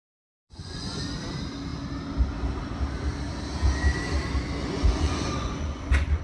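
Light rail tram running: a steady rumble with several low thumps and faint high whining tones, one of them rising slowly. It starts about half a second in, has a sharp click late on, and fades out just before the end.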